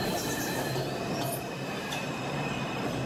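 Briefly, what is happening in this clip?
R160 subway train running along the track.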